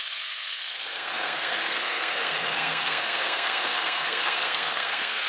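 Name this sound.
knife chopping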